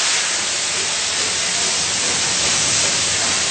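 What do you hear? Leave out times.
Steam locomotive 60163 Tornado, a Peppercorn A1 4-6-2, venting steam with a loud, steady hiss.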